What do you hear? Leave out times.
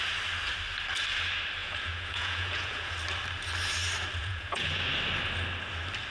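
Ice hockey play in an echoing rink: a series of sharp knocks and clacks of puck and sticks, about six in all.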